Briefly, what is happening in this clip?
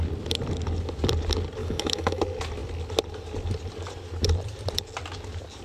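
Wind buffeting an action camera's microphone on a mountain bike ridden fast over dirt trail, with tyre rumble and many sharp clicks and clatters from the bike over bumps.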